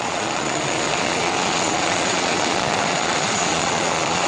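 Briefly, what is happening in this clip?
Boeing 737-400's CFM56-3 turbofan engines running at taxi power as the jet rolls past, a loud steady engine noise with whine.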